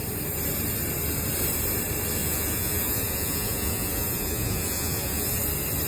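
Aerosol can of grey primer spray paint hissing steadily as it sprays, cutting off near the end.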